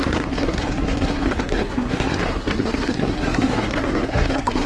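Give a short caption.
Mountain bike riding down a rough trail: tyres rolling and skidding over dirt and rock, the frame and chain clattering with many small knocks, over wind noise and a steady hum.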